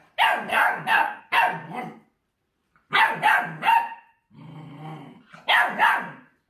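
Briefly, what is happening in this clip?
Dogs squabbling over raw meat.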